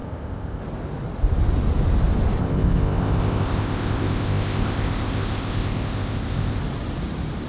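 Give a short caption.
Roar of heavy ocean surf, a steady rushing wash.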